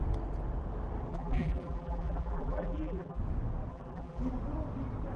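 Steady low background rumble of a fuel station forecourt with faint, distant voices, and a single sharp click a little under one and a half seconds in.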